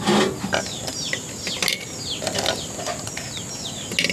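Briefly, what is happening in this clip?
Birds chirping with scattered knocks and clicks of handling.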